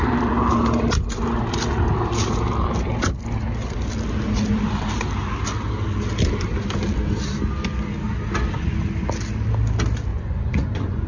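Mercedes-Benz chassis six-cylinder diesel engine idling quietly, a steady low hum, with three sharp clicks or knocks about a second and a half, three and a half and nearly six and a half seconds in, like a door latch and door being worked.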